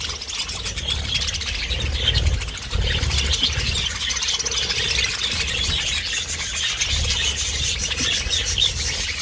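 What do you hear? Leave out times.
A flock of budgerigars chattering and chirping without pause, a dense high twittering, with a few low thumps underneath.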